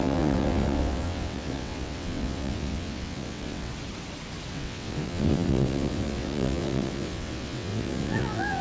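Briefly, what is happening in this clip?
Steady rain with thunder rumbling and rolling several times.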